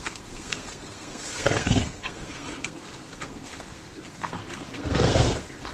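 Zebra snorting: two short breathy snorts about three and a half seconds apart, otherwise near silence.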